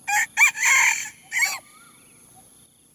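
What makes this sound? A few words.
rooster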